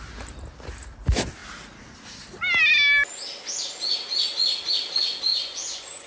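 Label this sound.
cat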